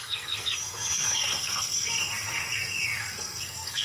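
Wild birds calling: a quick run of short, falling chirps at the start, more chirps about a second in, and a longer call sliding downward about three seconds in, over faint steady marsh ambience.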